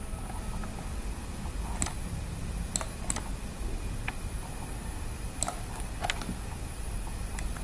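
About seven short, sharp clicks of a computer mouse, spaced irregularly, over a faint steady background hiss with a thin high whine.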